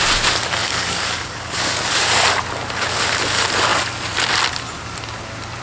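Plastic bag crinkling and rustling in several soft bursts, about one a second, as whole fish and fish liquid are shaken out of it onto a hay-covered compost pile.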